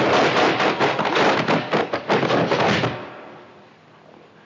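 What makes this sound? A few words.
bangs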